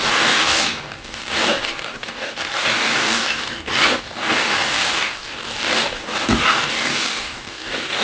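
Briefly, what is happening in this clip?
Hands squeezing and pressing two soaked cellulose car-wash sponges in a tub of soapy water.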